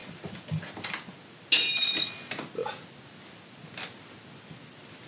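A small metal tool hits something with a sharp clink and rings for about a second, with a fainter clink near the end. Light handling and rustling of chair parts around it.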